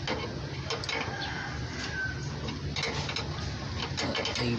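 Irregular metal clinks and ticks of steel spanners on the nuts of a truck's air brake chamber as it is tightened in place: a few early, a sharper cluster about three seconds in and more a little past four seconds.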